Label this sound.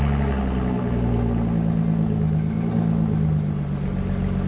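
car exhaust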